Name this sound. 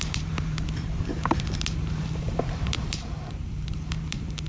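campfire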